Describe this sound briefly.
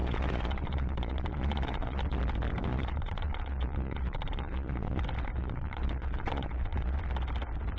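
Mountain bike rolling fast over a rough dirt trail, heard through the action camera's microphone: a loud constant rush of wind on the microphone with a running clatter and rattle from the bumps.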